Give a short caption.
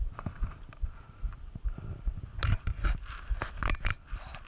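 Handling noise on the camera: dull thumps.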